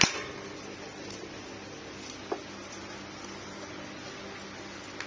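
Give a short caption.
Parts of a KDK YU50X industrial wall fan being handled during assembly: a few sharp clicks and knocks of the plastic and metal parts, with short bursts of clatter and rustling in between.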